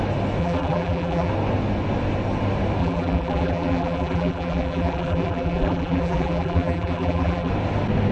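AnsaldoBreda tram running at steady speed, heard from the driver's cab: steady rolling noise of the wheels on the rails with a low hum, getting a little louder near the end.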